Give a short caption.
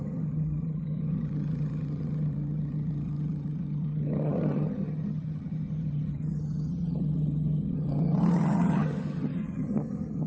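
KTM Duke 390's single-cylinder engine held at low revs, with short bursts of throttle several times as the bike pulls out of tight turns.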